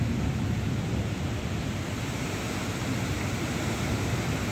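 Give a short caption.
Heavy rain falling in a steady rush, with a low rumble of wind under it.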